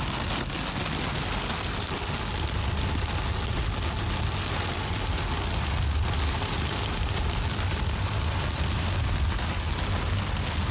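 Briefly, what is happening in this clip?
Heavy rain beating steadily on a car's roof and windscreen, heard from inside the car, with a low rumble underneath.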